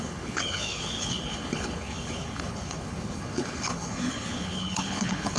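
Sharp clicks and knocks of hands handling a screw-on lens filter at the camera, scattered through and bunching together near the end as the filter is fitted over the lens. Short high chirps falling in pitch repeat in the background.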